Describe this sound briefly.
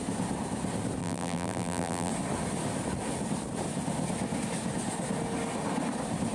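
Passenger train running along the track, heard from inside a carriage: a steady, loud rumble and clatter of the wheels on the rails.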